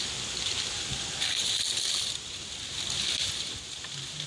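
Dry leaves and brush rustling and crackling for about a second as the bank vegetation is pushed through with a stick, followed by a single sharp snap a second later.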